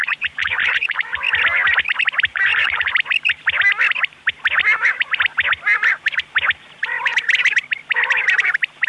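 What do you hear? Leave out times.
Rain quail calls from a lure recording: sharp repeated notes in quick groups.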